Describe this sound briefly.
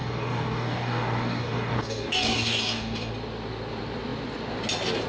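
Utensils and dishes clinking and knocking as a bowl of noodle soup is put together at a stall.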